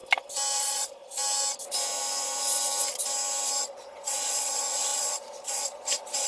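An airbrush spraying paint in short, irregular bursts: a hiss of air that starts and stops every half second to a second, each burst carrying a steady hum from the airbrush compressor.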